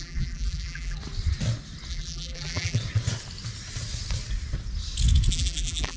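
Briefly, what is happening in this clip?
Soft, dull thumps of hands patting and slapping roti dough, with birds chirping faintly in the background.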